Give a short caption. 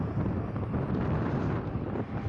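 Wind buffeting the microphone of a phone filming from a moving car, over the car's road noise.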